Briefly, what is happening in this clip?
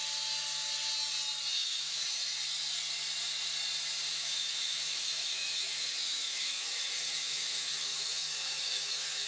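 Angle grinder running continuously against scrap sawmill saw steel, grinding and cutting the metal.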